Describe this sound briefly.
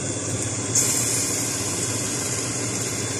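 Chicken, potatoes and carrots sizzling in a covered wok on a gas burner, a steady hiss.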